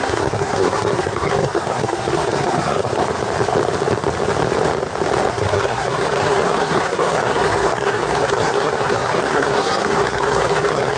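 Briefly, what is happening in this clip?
Steady rain falling on wet pavement and splashing into standing water along the curb.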